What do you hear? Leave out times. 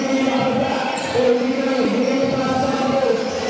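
A basketball bouncing on a concrete court as it is dribbled.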